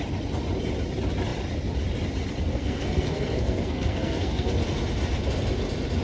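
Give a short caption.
Empty freight boxcars rolling past on the rails.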